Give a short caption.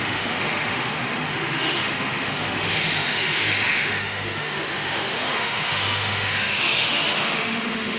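Street traffic noise.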